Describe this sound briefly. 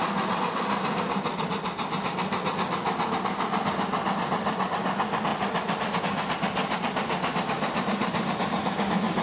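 GWR Manor class 4-6-0 steam locomotive No. 7822 'Foxcote Manor' running past with its train, wheels clattering over the rails.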